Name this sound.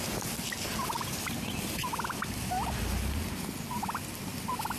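turkey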